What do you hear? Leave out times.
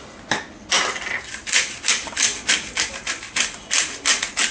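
Hand-twisted pepper grinder grinding pepper: a fast, uneven run of gritty clicks.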